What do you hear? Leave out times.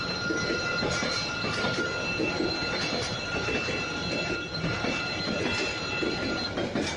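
Passenger train coaches rolling past at a level crossing, a steady loud rumble of wheels on rail with clattering over the rail joints.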